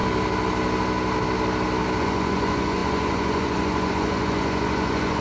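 Nespresso Vertuo coffee machine brewing: its motor spinning the capsule by centrifugal extraction, with the pump, gives a steady mechanical hum that holds at one pitch with a fast even pulse underneath.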